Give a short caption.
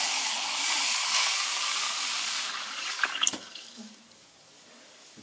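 Cold tap water running into a glass jug of cut lemon pieces, with a tone that rises steadily in pitch as the jug fills.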